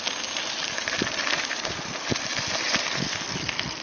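Mountain bike tyres crunching and crackling over a gravel track as a line of riders rolls past, over a steady high-pitched hiss.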